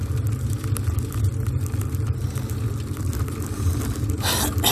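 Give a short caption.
Steady low rumble from riding a bicycle: tyres rolling on wet asphalt, with wind on the microphone.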